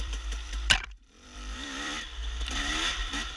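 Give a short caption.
KTM dirt bike engine being ridden hard, revving up and down over and over, its pitch rising and falling with the throttle.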